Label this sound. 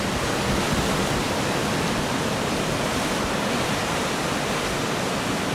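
ocean surf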